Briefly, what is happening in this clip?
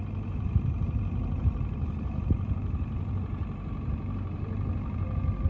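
Boat motor running steadily with a constant hum.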